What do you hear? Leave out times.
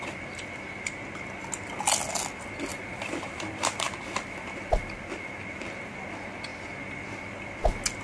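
Crisp purple chips crunched and chewed, with crinkling of the plastic tray and snack packaging, in scattered bursts.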